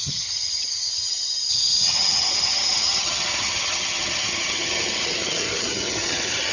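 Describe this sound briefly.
Live-steam model steam locomotive venting steam through an opened valve as its boiler is let down at shutdown.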